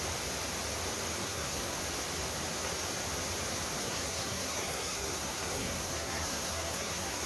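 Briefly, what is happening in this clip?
Wide, low waterfall spilling over a rock ledge into a pool: a steady, unbroken rush of falling water.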